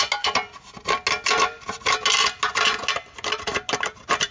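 Cut-open tin can being handled and pushed over the end of an electric motor: a quick, irregular run of tinny metal clicks and clanks that stops near the end.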